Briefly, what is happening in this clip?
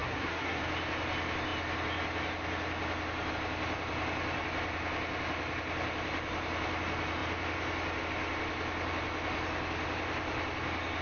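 Steady drone of the towing boat's engine running under load, a constant low hum that does not change, with a hiss of wind and sea over it.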